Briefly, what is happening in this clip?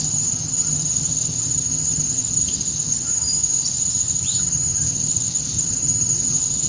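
Insect chorus, a steady high-pitched trill that swells and fades in a slow, regular pulse.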